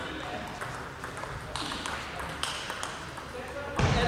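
Table tennis ball clicking off bats and the table in a rally, a few sharp hits spaced irregularly about a second apart, echoing in a large hall.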